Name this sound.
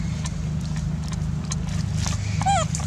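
monkey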